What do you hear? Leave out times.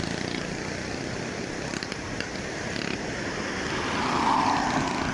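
A car passing close by.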